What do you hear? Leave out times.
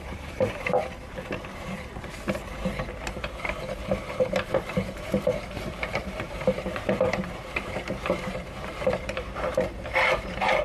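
Fingers rubbing and scraping ground biscuit crumbs off a meat grinder's metal cutting plate and a steel dish.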